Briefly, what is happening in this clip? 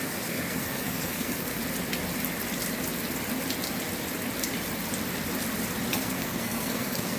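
Heavy rain pouring steadily onto a concrete platform: an even hiss with many scattered close drop hits.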